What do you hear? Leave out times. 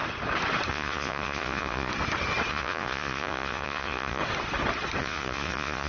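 Wind rushing over the microphone while riding a motorcycle along a road, with the bike's engine and road noise running steadily underneath.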